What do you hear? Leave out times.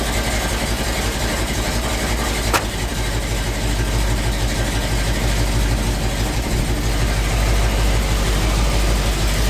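Bullnose Ford pickup's engine idling steadily with a deep rumble through a freshly welded custom exhaust with a Thrush muffler.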